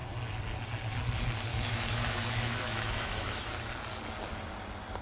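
FPV quadcopter flying low past, its propeller noise and low motor hum swelling to a peak about two seconds in, then fading.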